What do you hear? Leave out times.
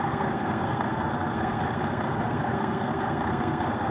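Freightliner Cascadia's heavy-duty diesel engine idling steadily, heard up close in the open engine bay.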